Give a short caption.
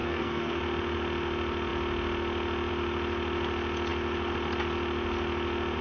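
Steady electrical hum with a faint hiss underneath, unchanging throughout; no distinct event stands out.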